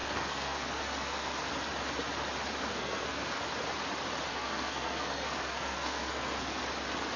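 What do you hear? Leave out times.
Rushing water of a rocky stream pouring over small cascades: a steady hiss of falling water.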